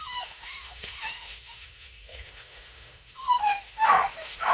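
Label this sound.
puppy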